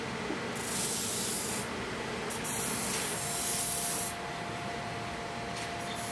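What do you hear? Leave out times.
Steel kitchen-knife blades being sharpened against a spinning abrasive grinding wheel.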